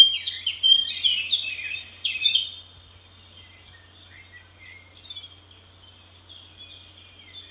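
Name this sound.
bird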